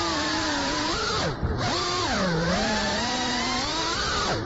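FPV quadcopter's motors and propellers whining loudly, the pitch rising and falling with the throttle. Twice the throttle is briefly chopped, about one and a half seconds in and near the end, and the sound drops away before it spools back up.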